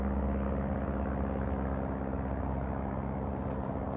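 Steady low machine drone with several held low tones, unchanging throughout.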